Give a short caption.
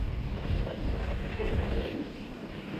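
Mountain bike descending a dirt singletrack trail: a continuous rumble of tyres rolling over dirt and roots, with wind buffeting the camera microphone, broken by sharp clattering knocks from the bike over bumps.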